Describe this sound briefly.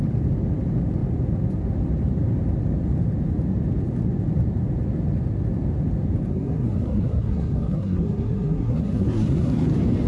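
Steady engine and airflow noise inside the cabin of an Airbus A320-214 with CFM56-5B engines, heard from a window seat near the rear, in the minutes after takeoff from the runway.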